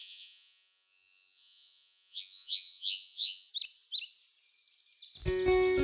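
Small songbirds singing high, quick chirping phrases, with a run of rapid downward-swooping notes in the middle. About five seconds in, an acoustic guitar and other instruments suddenly start playing, much louder, and drown the birds out.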